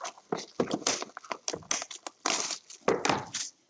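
Hands opening a cardboard trading-card hobby box: irregular crackling, tearing and rustling of the box and its packaging, in short separate bursts.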